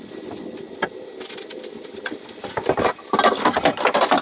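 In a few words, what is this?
rummaging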